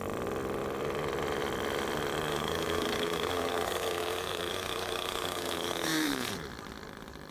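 Small model-airplane engine running with a steady buzz. About six seconds in its pitch drops sharply as it slows, then picks up again near the end.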